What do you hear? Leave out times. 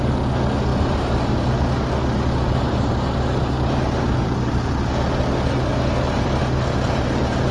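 Renault Premium truck's diesel engine running steadily at idle with a deep, even hum. It is driving the hydraulics that lower the Rolfo car-transporter's upper deck.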